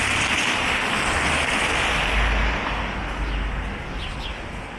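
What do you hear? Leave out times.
City street traffic.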